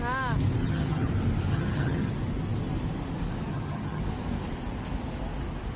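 Steady low rumble of road traffic, with a brief high-pitched warbling call just after the start.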